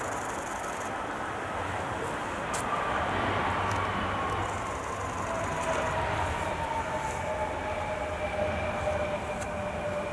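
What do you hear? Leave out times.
Embraer E-jet regional airliner with CF34 turbofans on its landing rollout: a steady rushing jet noise with a low rumble, and an engine whine that falls slowly in pitch as the jet slows down the runway.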